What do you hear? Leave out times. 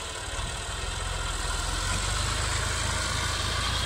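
Tractor engine running as a front-mounted reaper cuts standing wheat, with a high-pitched squealing whine from the reaper that grows louder as it comes close.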